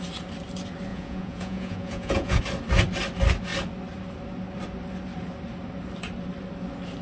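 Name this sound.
paper towel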